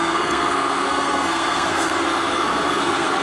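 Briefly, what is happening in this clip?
GWR 2884-class 2-8-0 steam locomotive 3822 standing in steam, hissing steadily.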